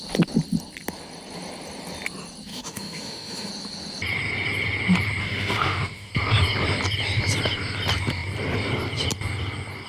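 Steady night-time insect chorus with a high, even trill that switches abruptly to a lower-pitched steady trill about four seconds in. A few scuffs and taps come near the start.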